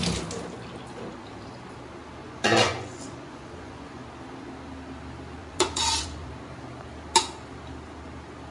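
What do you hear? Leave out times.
Metal spoon clinking and scraping against a metal cooking pot, in irregular strokes with a few quick runs of clinks, as food is stirred or dished out.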